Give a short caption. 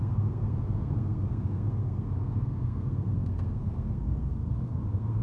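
Inside the cabin of a moving Mini Cooper S R56: the steady low drone of its 1.6 THP turbocharged four-cylinder engine and the road noise from its tyres while it cruises.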